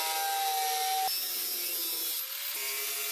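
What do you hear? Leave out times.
Corded angle grinder cutting through the steel floor pan of a car's spare wheel well, a steady high whine over the hiss of the disc in the metal, shifting a little in pitch.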